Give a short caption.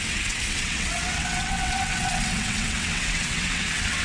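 Steady rain falling on wet paving and trees, an even hiss.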